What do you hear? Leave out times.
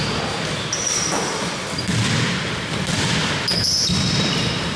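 Basketball being dribbled on an indoor hardwood court, the bounces echoing around the gym at an uneven pace.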